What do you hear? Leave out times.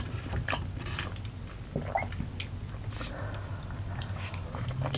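Close-miked chewing of chewy Korean rice cakes (tteokbokki) in spicy sauce with green onions: wet, sticky mouth clicks and smacks, with bites of crunch among them, many times over.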